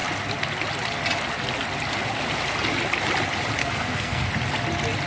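Steady rushing and churning of water as several large hoses pour into a test basin, filling it with rising water.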